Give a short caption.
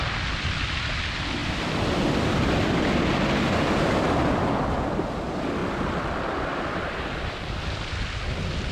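Sea waves breaking and washing up a shingle (pebble) beach and draining back through the stones.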